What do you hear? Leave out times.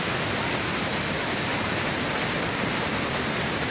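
Muddy floodwater of a river in heavy flood rushing and churning past in a torrent, a loud, steady roar of water with no let-up.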